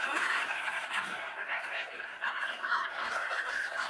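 Continuous laughter from several voices at once, without a break.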